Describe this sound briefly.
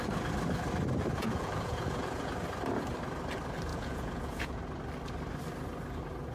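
Mitsubishi Fuso Super Great truck's diesel engine idling, loud and dense with steady whining tones when heard up close at the engine.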